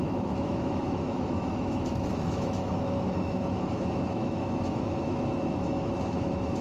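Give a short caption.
Iveco Cursor 8 six-cylinder diesel engine of an Irisbus Citelis 18 articulated bus running with a steady, even drone at constant revs, with no revving or gear change.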